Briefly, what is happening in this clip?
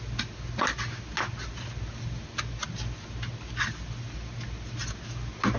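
Wooden puzzle box being handled.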